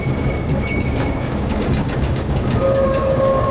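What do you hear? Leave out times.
Peter Witt streetcar rolling over curved track: a steady low rumble of wheels and running gear on the rails, broken by short squeals from the wheels on the curves.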